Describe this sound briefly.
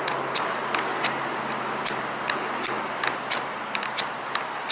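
Multitool's small ferrocerium fire-starter rod being struck again and again with the knife's spine.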